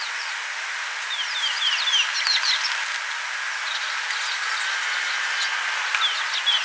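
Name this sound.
bird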